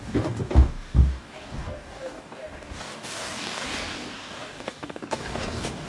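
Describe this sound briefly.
Footsteps in a hallway.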